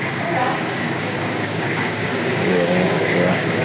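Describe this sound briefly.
An engine idling with a steady hum, with people talking in the background a few times.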